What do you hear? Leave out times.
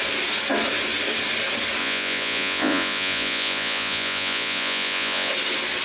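Bathroom sink faucet turned on and running steadily into the basin.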